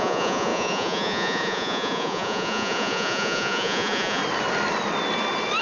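RC model plane's motor and propeller in flight, a whine whose pitch steps up and down with the throttle, with a quick upward swoop near the end. A rushing sound from the plane passing fades away in the first second.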